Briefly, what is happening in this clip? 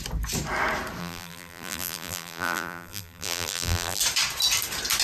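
Two small dogs greeting someone at the door in excitement: faint whines.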